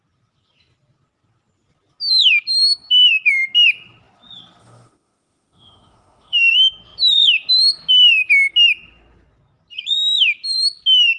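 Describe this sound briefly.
Oriental magpie-robin singing loudly.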